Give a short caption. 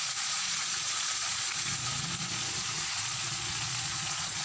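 Chicken pieces frying in hot oil in a wok: a steady sizzling hiss that gradually gets quieter.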